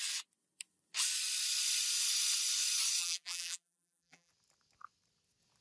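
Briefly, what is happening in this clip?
Drill press with a twist drill boring through a steel cleaver blank: a harsh hissing cutting noise in two long stretches and a short one, each cutting off abruptly.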